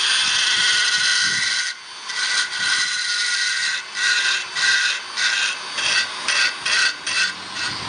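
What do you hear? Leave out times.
Hand-held rotary tool grinding out the bore of a steel exhaust header flange, porting it to match the cylinder's exhaust port.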